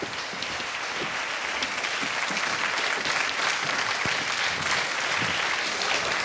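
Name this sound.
audience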